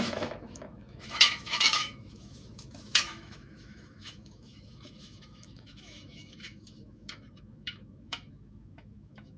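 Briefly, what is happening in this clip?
Plastic dish panels and foam packing sheets of a LiteBeam M5 antenna being handled.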